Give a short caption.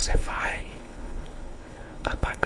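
Close-miked ASMR whispering and breathy mouth sounds.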